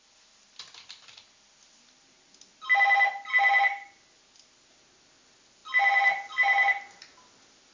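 A telephone ringing in a double-ring pattern: ring-ring, a pause of about two seconds, then ring-ring again. Before the first ring there are a few light clicks from the computer keyboard and mouse.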